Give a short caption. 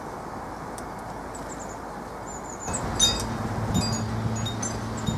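Outdoor garden ambience: a steady low background rush with faint, short, high chirps of small garden birds scattered throughout.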